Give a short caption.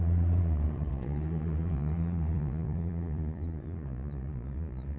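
Outdoor ambience: a steady low engine drone that swells and eases off.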